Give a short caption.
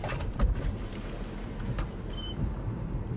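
Storm wind rumbling on the microphone around a car.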